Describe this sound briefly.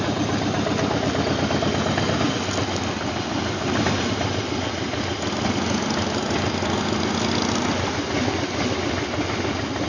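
Motorcycle engines running at idle, a steady low rumble.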